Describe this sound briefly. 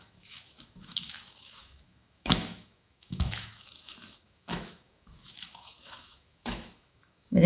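Very wet, high-hydration dough being stretched and folded by a damp hand in a glass bowl.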